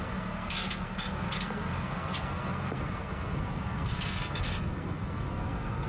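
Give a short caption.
New Holland M135 tractor's diesel engine idling steadily, with a few short bursts of hiss over it.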